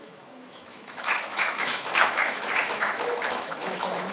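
Audience applauding. The clapping starts about a second in and carries on steadily.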